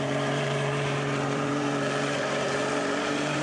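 Built Cummins turbo-diesel in a Dodge Ram mud truck running at high, steady revs under heavy load as it pulls through a mud pit; the pitch steps up slightly about three seconds in.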